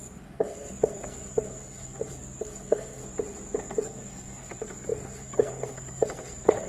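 Dry-erase marker writing on a whiteboard: a string of short, irregular taps and squeaks from the pen strokes, about two a second. A faint steady high-pitched tone runs underneath.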